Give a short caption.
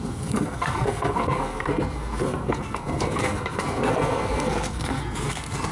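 Rustling and irregular light knocks and scrapes as a cardboard box is handled and plastic toy parts in plastic bags are lifted out of it.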